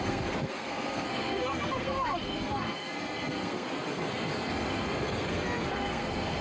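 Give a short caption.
Airbus A320 jet engines running at taxi power as the airliner rolls along the taxiway: a steady noise with a faint constant whine.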